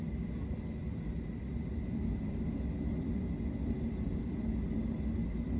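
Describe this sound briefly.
Cabin noise of a Boeing 737-700 taxiing: its CFM56-7B engines running at taxi power, a steady rumble heard from a seat over the wing, with a faint steady whine above it.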